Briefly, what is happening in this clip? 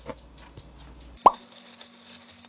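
Kitchen food-prep sounds: a spoon clinking and tapping in a glass mixing bowl as sauce is mixed, a series of sharp clinks.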